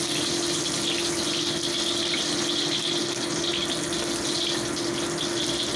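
Hot oil sizzling steadily in a carbon-steel wok as garlic cloves are fried and stirred with a metal spatula, over a steady low hum.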